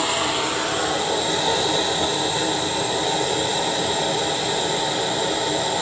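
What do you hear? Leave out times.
Handheld propane torch burning with a steady rushing hiss, its flame played into a tin can to melt bismuth in a spoon.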